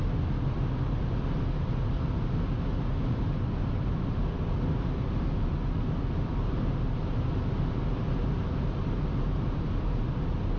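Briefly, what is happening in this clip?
Steady interior drone of a BMW X5 E70 3.0d cruising at about 180 km/h: its inline-six turbodiesel engine mixed with tyre and wind noise, heavy in the low end and unchanging throughout.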